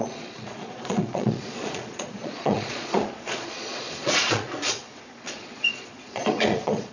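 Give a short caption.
A hand pipe cutter being turned around a 15 mm copper pipe, giving irregular clicks, knocks and scrapes of metal on metal.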